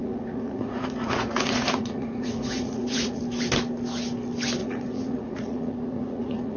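Rustling and crinkling of food packaging being handled, in a run of short scrapes, with one sharp knock about three and a half seconds in, over a steady low hum.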